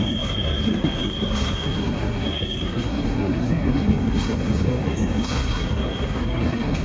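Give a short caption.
Regional passenger train of red DB Regio coaches rolling past close by, a continuous rumble with the wheels clacking over rail joints and points.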